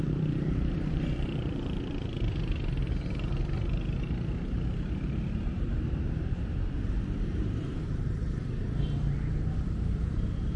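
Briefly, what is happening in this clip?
Road traffic: car engines and tyres passing close by, a steady low rumble.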